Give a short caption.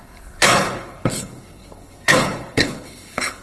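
Flat of a cleaver smashing garlic cloves on a cutting board.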